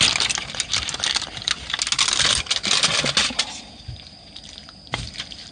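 Aluminium foil crinkling and crackling as it is handled, a dense run of small crackles that stops about three and a half seconds in, followed by one sharp click a little later.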